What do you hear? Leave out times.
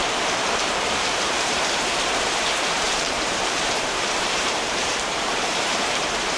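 Steady rain falling, an even hiss that keeps on without a break.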